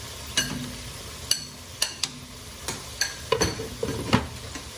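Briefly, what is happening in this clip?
Chips frying in hot oil.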